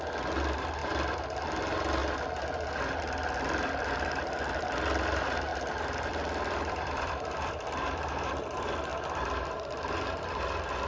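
Bernina longarm quilting machine stitching without a break at a fast, even pace, its motor humming under the rapid needle chatter, as it free-motion quilts the fabric.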